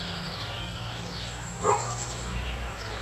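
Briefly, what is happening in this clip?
Small garden birds chirping and singing on and off.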